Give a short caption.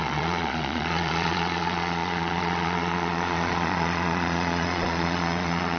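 Mahindra Arjun 605 DI tractor's diesel engine running steadily under load as it hauls two loaded sugarcane trolleys past.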